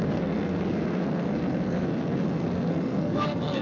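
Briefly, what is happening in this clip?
Jet engines at takeoff thrust with a steady, loud rumble from the runway, heard inside the cabin of a Boeing 767-200 during its takeoff roll.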